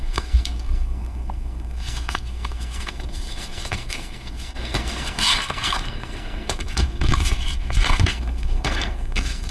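Album packaging being opened and handled: paper and plastic crinkling and tearing in a series of short rustling bursts and clicks, loudest about two-thirds of the way through.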